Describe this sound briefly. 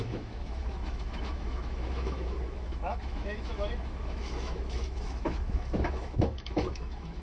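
Outboard motor running on a fishing boat, its low hum steady under wind noise on the microphone and water noise.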